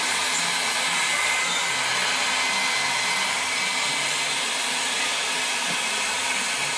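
ENGY electric heat gun running steadily, blowing hot air onto a dented plastic car bumper to soften it so the dent can be pushed out.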